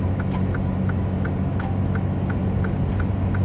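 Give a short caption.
Steady engine drone and road noise inside a truck cab at highway speed.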